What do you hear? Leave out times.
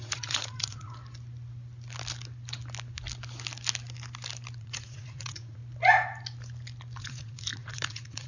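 Dog chewing and crunching food, with crinkling of a plastic wrapper, in many short crackles. A few louder short noises break in.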